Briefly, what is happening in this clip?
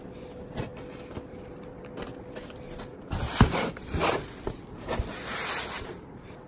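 Adhesive tape being stuck down and rubbed flat with the fingers: light crackling and rubbing.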